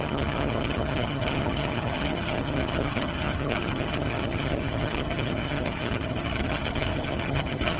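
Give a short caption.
Scale MD520 RC helicopter with an Aerosound sound module, running down: a steady turbine-like whine that fades while the main rotor slows.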